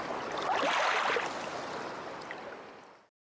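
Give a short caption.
Sea waves washing in.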